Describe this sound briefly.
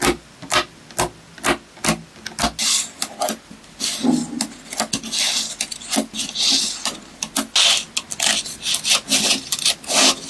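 Small magnetic balls clicking as they snap together and are handled.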